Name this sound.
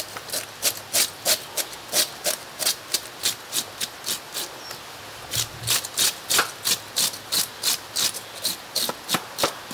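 fish scaler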